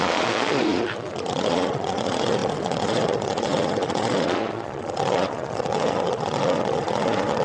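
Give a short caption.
Supercharged fuel funny car drag-racing engine running loudly at idle.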